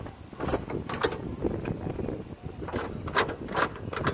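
A string of short knocks and rustles over a low rumble, typical of a phone being handled and bumped while it is moved around under a car.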